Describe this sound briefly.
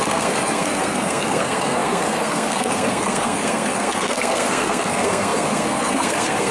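Shallow mountain river flowing fast over rocks in a steady rush of water, with a few brief louder splashes now and then.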